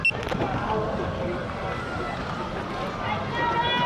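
A camera's start-up beep, one short high tone about a quarter second in, followed by a handling knock. Indistinct voices talk in the background, and one voice comes through more clearly near the end.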